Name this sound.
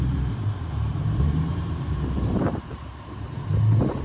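car engine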